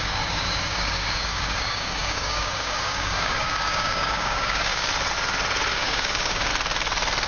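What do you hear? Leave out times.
Helicopter turbine running, with a steady low rotor beat and a thin whine that rises slowly in pitch.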